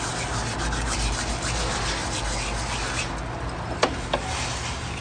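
Dried rosemary being crumbled between the fingers and sprinkled over pork ribs: a soft, gritty rustling that thins out after about three seconds, followed by two light clicks.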